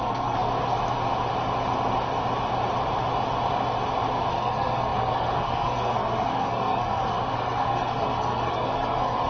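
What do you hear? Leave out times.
Steady, unchanging hiss and hum with no events in it: constant background noise on the screen recording's sound track.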